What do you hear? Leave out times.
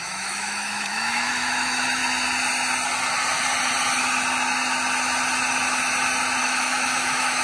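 Electric heat gun running steadily, its fan and motor giving a constant whooshing hum.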